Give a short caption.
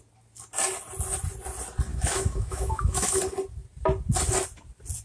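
Short wooden board scraped in strokes across the sand bed under the pavers to level it, a gritty rasping, with scattered sharp clicks and knocks of concrete pavers being set in place.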